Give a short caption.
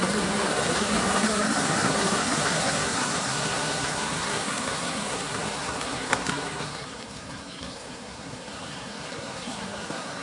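A 1.5-inch-scale ride-on miniature train rolling along the track.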